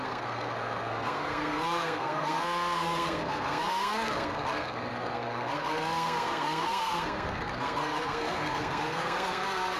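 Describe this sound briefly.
Racing engine at high revs during a competition run, its pitch climbing under acceleration and dropping back, rising and falling repeatedly. It is loud and close, as if heard from the vehicle.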